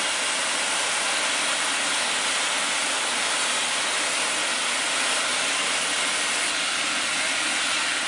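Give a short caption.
Steam locomotive 46100 Royal Scot, an LMS Royal Scot class 4-6-0, letting off steam in a loud, steady hiss, its safety valves blowing off above the firebox.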